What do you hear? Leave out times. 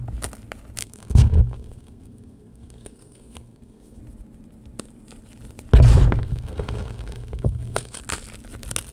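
Hands squeezing and crumbling chunky gym chalk powder, with soft crackling and crunching as the chunks break apart.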